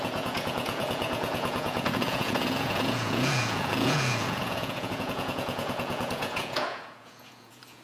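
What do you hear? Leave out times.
2002 Kawasaki KLR650's single-cylinder four-stroke engine idling.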